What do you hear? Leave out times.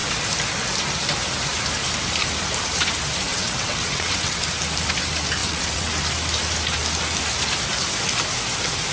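Heavy rain falling steadily.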